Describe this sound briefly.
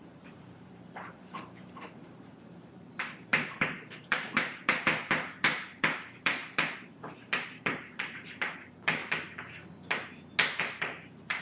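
Chalk writing on a blackboard.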